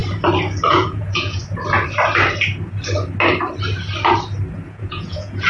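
Wooden spatula stirring beef and wet masala in an aluminium pressure cooker: irregular scraping and knocking against the pot, over a steady low hum.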